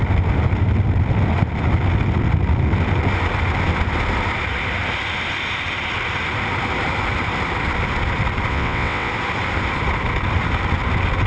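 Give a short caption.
Loud, steady rushing of freefall wind buffeting a helmet-mounted camera's microphone during a skydive.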